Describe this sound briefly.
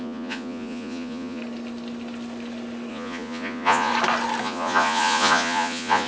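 Butter, olive oil and minced garlic sizzling in a nonstick frying pan.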